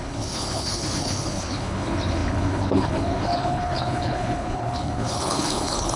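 Hot plain tea poured from an enamel teapot into a small cup with a brief hiss, then one sharp knock on the table about three seconds in, and a hissing slurp of the hot tea near the end.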